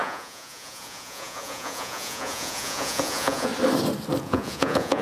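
Cloth rag scrubbing Danish oil into an oak mallet head: a scratchy hiss that builds into quick back-and-forth rubbing strokes about halfway through, opening with a knock.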